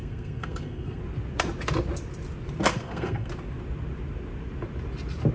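A few light plastic clicks and taps, about three of them spread out, as parts in a Tesla Model Y's plastic frunk bin are handled and the frunk release cable is fitted, over a low steady background hum.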